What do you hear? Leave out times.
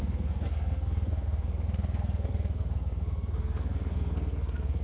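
Honda ATV's single-cylinder four-stroke engine running as the quad rides along a dirt trail.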